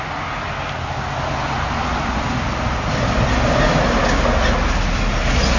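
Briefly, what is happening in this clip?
A truck passing on the road.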